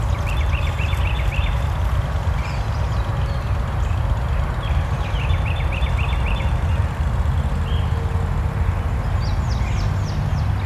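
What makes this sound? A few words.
animal call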